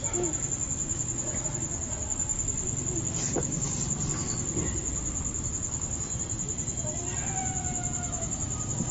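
An insect trilling steadily, a high unbroken pulsing tone, with a few faint rustles and ticks of cloth and chalk being handled.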